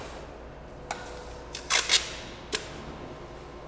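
Masking tape pulled from the roll and torn off in a few short, sharp, crackling bursts: one about a second in, a quick cluster near two seconds and one more shortly after. A low steady room hum runs underneath.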